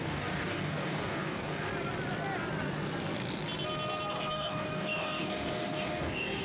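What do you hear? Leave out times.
Many small motorcycles running together, with horns sounding in long held blasts that come and go and men's voices shouting over the engines.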